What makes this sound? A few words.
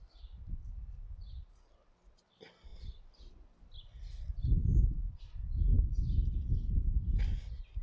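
wind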